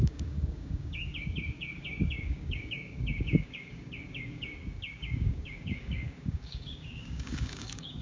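A songbird singing a long run of quick, downward-sliding whistled notes, about four a second, for some five seconds, with a few shorter calls near the end. Low rumbling and soft thumps lie underneath.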